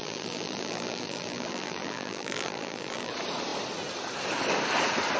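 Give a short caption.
Sea waves washing on a shore.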